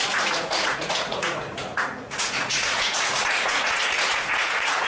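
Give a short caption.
Audience applauding with dense clapping.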